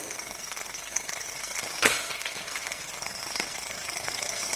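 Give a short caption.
A small ball set circling in a shallow metal bowl, giving a continuous rattling rumble while the bowl rings steadily in high tones.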